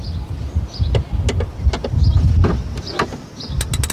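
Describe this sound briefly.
Hand ratchet and socket working the screw and bolt on a metal retaining brace: scattered clicks and knocks of the tool against the fasteners.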